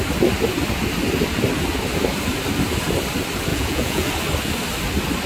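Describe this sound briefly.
Surf breaking and washing on a sandy beach, heard through steady wind buffeting the microphone.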